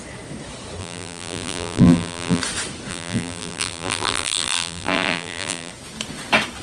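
Handling of small handmade paper pieces on a wooden tabletop: a soft thump about one and a half seconds in as a piece is set down, then a run of light paper clicks and rustles as a folded paper leaflet is opened out.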